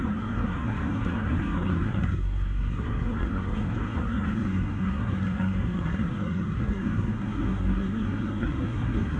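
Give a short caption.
Classic hatchback race car's engine heard from inside the cockpit, running hard at high revs, its pitch rising and falling as it works through the gears.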